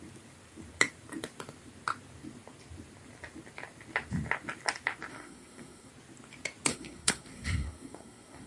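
Cat eating from a plastic bowl: faint, irregular chewing clicks and small crunches, with a couple of soft low thuds about halfway and about three-quarters through.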